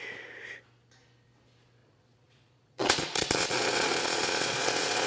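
Wire-feed (MIG) welding arc on 3/16-inch steel pipe, striking about two and a half seconds in and then crackling steadily as the bead is run.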